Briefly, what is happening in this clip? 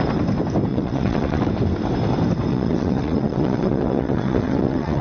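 An emergency-vehicle siren wailing.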